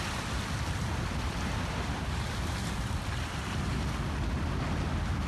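Waterfront ambience: wind rumbling on the microphone over a steady wash of water.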